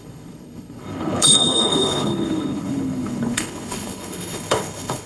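Air fryer's timer bell dinging once as the cooking ends, while its fan winds down with a falling whir, followed by a few sharp clicks as the lid is unlatched and lifted.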